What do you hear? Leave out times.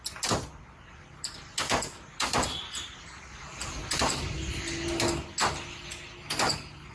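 Irregular knocks and clacks of raw peeled potatoes being handled and a hand-lever french fry cutter being worked.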